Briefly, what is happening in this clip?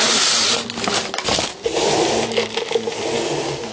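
Paper takeout bag rustling and crinkling as it is handled, with scattered sharp clicks.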